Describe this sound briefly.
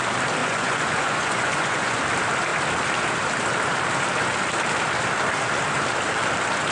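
Rain falling into a muddy puddle.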